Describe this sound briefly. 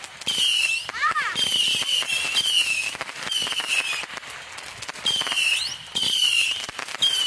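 Fireworks going off: a steady run of sharp pops and crackles.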